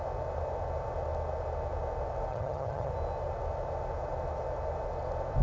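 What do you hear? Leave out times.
Steady drone of the Super Cub's electric motor and propeller in flight, mixed with wind rush.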